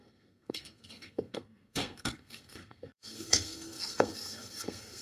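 A metal spoon stirs and scrapes thick cake batter in a stainless steel bowl, with separate clinks against the bowl's side. About three seconds in this turns into a denser, steady scraping with a few knocks.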